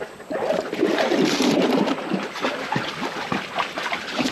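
Creek water trickling and splashing, with scattered small clicks and rustles from a mesh crawfish trap being handled.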